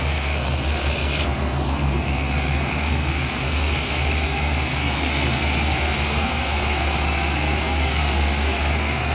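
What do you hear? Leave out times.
Belarus tractor's diesel engine running steadily under a heavy towing load.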